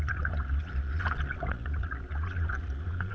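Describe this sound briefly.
Kayak paddle strokes and choppy water splashing and slapping against a sit-on-top kayak's hull, with irregular sharp splashes, over a steady low rumble of wind and water on the bow-mounted camera.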